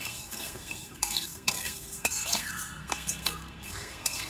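Metal spatula scraping and stirring split urad dal around a metal kadai, the dry lentils rattling against the metal in repeated strokes, about two a second, as they are roasted.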